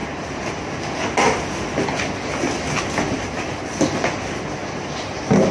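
Cardboard shipping box being opened by hand: flaps pulled back and the packing inside handled, with scattered light knocks and a sharp knock about one and a half seconds in and another near the end.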